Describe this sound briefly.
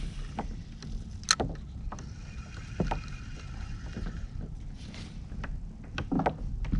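Several knocks and bumps on a fishing kayak as the angler handles his rod and gear in the seat, over a steady low rumble.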